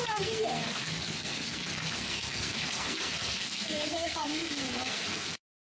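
Steady rain falling on standing floodwater, with faint voices in the background. The sound cuts off abruptly near the end.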